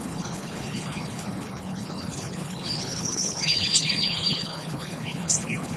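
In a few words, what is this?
owl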